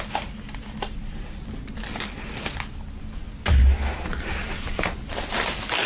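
Clear plastic shrink-wrap on a vinyl LP jacket crinkling and rustling as it is slit open and pulled off. There is one sharp knock about three and a half seconds in.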